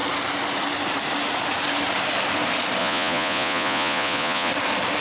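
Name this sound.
fountain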